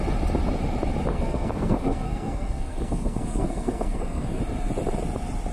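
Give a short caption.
Distant twin-engine jet airliner's engines rumbling as it moves along the runway, with wind buffeting the microphone.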